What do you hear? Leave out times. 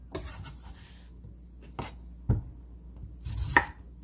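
Kitchen knife cutting peeled raw potatoes into cubes on a thick wooden cutting board.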